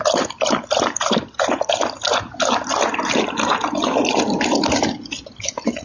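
St. Bernard puppy lapping water from a collapsible bowl, about three quick wet laps a second, growing fainter about four and a half seconds in.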